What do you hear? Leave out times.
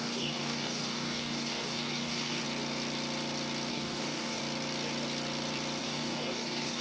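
Log splitter's small gas engine, which the owner believes is a 6.5 horsepower Kohler, running at a steady speed with an even hum and no change in pitch.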